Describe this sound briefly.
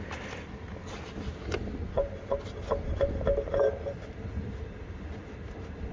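Light metal clicks and clinks as the idler gear of a 1936 Caterpillar RD-4 engine's timing gear train is worked by hand on its shaft and bearing, its teeth knocking against the meshing gears.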